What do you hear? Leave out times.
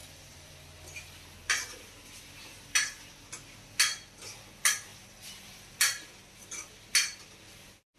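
A perforated steel skimmer clinking against a small steel kadhai and bowl while fried kachoris are lifted out of hot oil.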